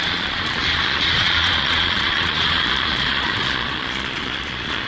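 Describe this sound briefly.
Freight cars rolling past on steel wheels: a steady rushing rumble with a steady high-pitched whine over it and many small clicks and clacks from the wheels on the rails.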